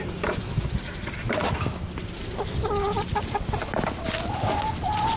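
Domestic hens clucking, with a longer drawn-out call in the second half, and two sharp knocks about a second and a half and three and a half seconds in.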